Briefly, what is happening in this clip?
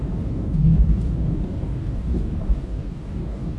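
Steady rushing noise with low rumbling swells.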